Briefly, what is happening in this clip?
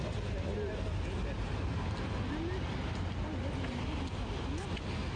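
Outdoor street noise: a steady low rumble throughout, with voices talking in the background.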